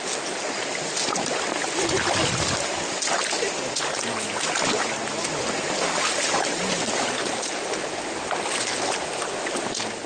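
Footsteps wading and splashing through a shallow, rocky stream, with irregular sharp splashes and stones knocking underfoot, over the steady rush of running water.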